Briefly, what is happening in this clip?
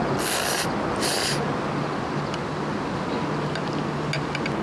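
A person slurping tantanmen noodles.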